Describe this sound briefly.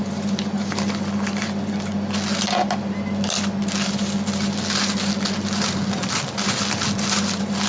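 Paper and plastic packaging rustling and crinkling as a parcel's contents are handled.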